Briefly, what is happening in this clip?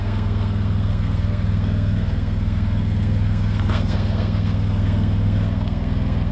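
Engine of a Miller engine-drive welding machine running steadily at a constant speed.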